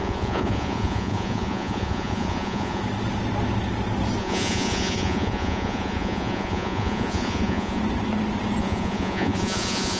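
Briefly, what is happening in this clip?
Freightliner garbage truck's diesel engine running while its Pak-Mor commercial side-loader arm tips a metal dumpster over the hopper and lowers it back down.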